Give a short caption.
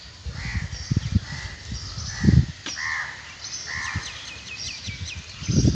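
Birds calling over and over in short, repeated calls.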